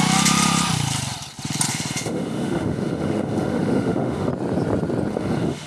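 Motorcycle engine running as the bike rides off, followed from about one and a half seconds in by a dense, rough low rumble that cuts off suddenly near the end.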